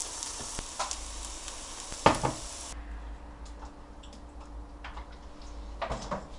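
Mung bean pancake frying in oil in a nonstick pan: a steady sizzle that cuts off suddenly about two and a half seconds in. After that only a low hum and a few light clicks remain.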